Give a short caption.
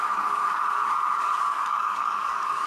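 H0-scale model of an SNCV ART300 tram running along the track with its freight wagons, giving a steady, fairly high whirring hum that eases slightly as it pulls away.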